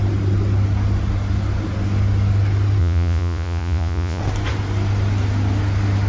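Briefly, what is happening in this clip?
A steady low hum with an even hiss underneath and a few faint clicks.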